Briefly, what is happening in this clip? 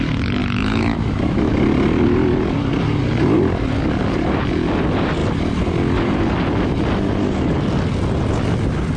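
Yamaha YZ450FX's single-cylinder four-stroke dirt-bike engine being ridden hard, revving up and dropping back again and again as the throttle is worked through the turns, over constant wind and road noise.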